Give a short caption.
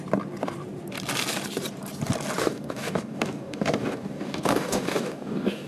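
Packaging in a cardboard tablet box being handled.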